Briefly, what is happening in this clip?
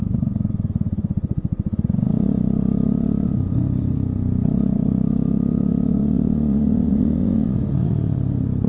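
Keeway Superlight 125's single-cylinder engine running under the rider.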